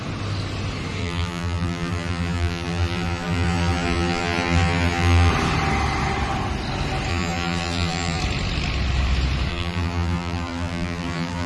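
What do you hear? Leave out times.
Busy road traffic with heavy dump trucks and cars driving past close by: the steady run of big diesel truck engines over tyre and road noise.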